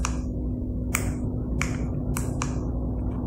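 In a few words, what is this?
linear actuator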